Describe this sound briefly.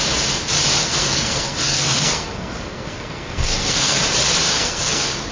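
Paint roller rolling a wet coating onto drywall: about six rasping swishes, one per stroke.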